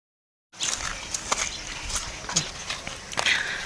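After about a second of dead silence, faint outdoor background with a few scattered light knocks and clicks, the loudest about a second in.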